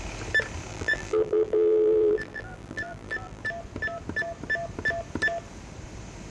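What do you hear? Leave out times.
Telephone line.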